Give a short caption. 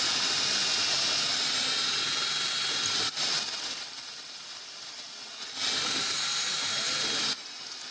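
Ryobi cordless drill running at high speed, its bit boring a hole through the rear spar guided by a drill jig block, with a steady high whine.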